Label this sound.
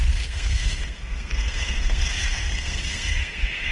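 wind noise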